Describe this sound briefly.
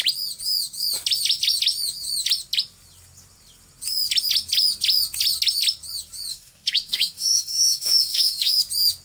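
Bar-winged prinia (ciblek) calling.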